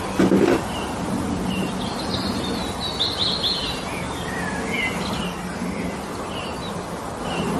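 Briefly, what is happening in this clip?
Birds chirping in the background, short scattered calls throughout, over a faint steady hum.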